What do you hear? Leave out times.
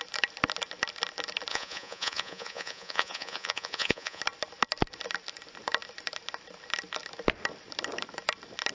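Heavy rain pouring down, a dense, steady crackle of drops striking nearby surfaces, with a few sharper single drop hits standing out.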